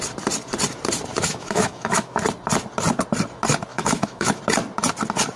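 Plastic spoon stirring a glue and liquid-detergent mixture in a plastic tub as it starts to form into slime. It makes rapid, irregular scraping and clicking against the tub, several strokes a second.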